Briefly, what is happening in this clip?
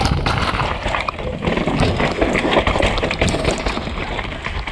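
Mountain bike ridden fast down rocky dirt trails and wooden features: knobby tyres rumbling over dirt and rock with the bike rattling and clattering in quick knocks.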